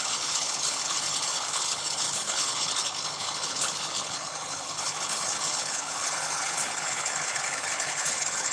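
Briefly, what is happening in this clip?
Small electric motor of a Lionel toy-train belt conveyor loader running and driving its belt.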